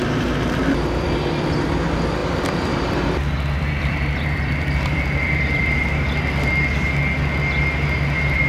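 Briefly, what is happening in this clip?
Learjet 45 business jet's twin Honeywell TFE731 turbofans spooling up for takeoff.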